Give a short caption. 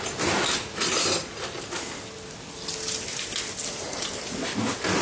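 Metal hand tools and sockets clinking and clattering in irregular knocks while they are handled and sorted through.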